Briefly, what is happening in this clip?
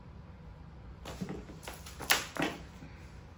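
Handling noise from a baby play mat's padded arch being moved into place.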